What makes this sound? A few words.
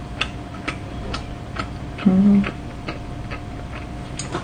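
chewing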